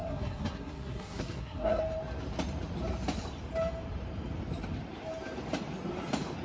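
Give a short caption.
PATH subway train rolling slowly over curved tracks and switches: a steady low rumble and clatter.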